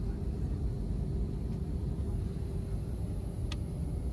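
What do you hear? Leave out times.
Steady cabin noise of an airliner in flight.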